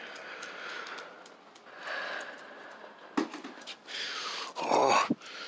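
Heavy, wheezy breathing in short huffs, with a sharp knock about three seconds in and one louder huff about four and a half seconds in.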